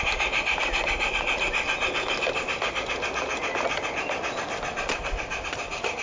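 16mm-scale garden railway train running away along the track: a rapid, even ticking that fades as it draws away, with a few sharper clicks.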